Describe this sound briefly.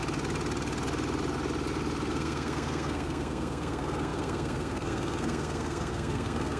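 Quick H-140R mini rice combine harvester running steadily while it cuts and threshes standing rice, its engine holding a constant pitch and level.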